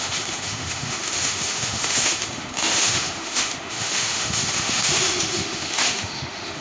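Plastic packaging rustling and crinkling as it is handled and opened, with a few sharper crackles.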